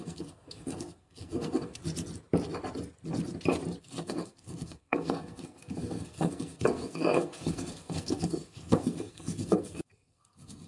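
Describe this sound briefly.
Stone pestle grinding and knocking in a stone mortar as sambal is made, in dense runs of rubbing and knocks.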